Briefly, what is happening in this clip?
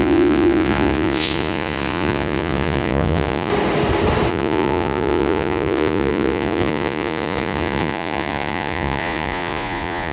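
ICF-built electric multiple unit (EMU) local train running past close by.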